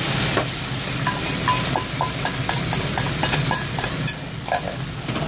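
Sweet-spicy soy and gochujang sauce sizzling and bubbling in a frying pan around pan-fried chicken thighs, just poured in and starting to reduce to a glaze. Short clicks and taps of a utensil against the pan run through it from about half a second in as the chicken is stirred in the sauce.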